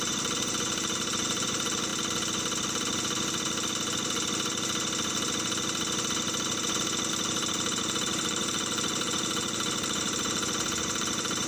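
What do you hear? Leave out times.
CRS708D common rail diesel test bench running a test: its drive motor turning the high-pressure fuel pump gives a steady mechanical drone with several steady tones.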